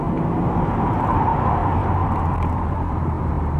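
Road noise of a moving car heard from inside the cabin through a dashcam: a steady engine and tyre drone with a low hum, swelling a little about one and a half seconds in.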